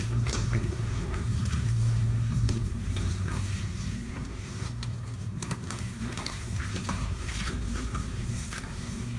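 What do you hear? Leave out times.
Rubber-gloved hands scrubbing a sink basin through thick wet Comet cleanser paste: a run of wet squishing and scratchy swishes.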